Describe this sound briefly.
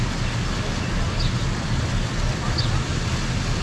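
Birds chirping over a steady low outdoor rumble.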